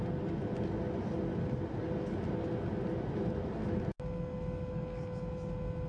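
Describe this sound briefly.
Cabin noise of a Boeing 737-500 taxiing with its CFM56 engines at idle: a steady rumbling drone.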